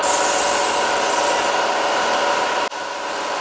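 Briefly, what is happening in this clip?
Steady machine hum made of several constant tones over a noisy wash.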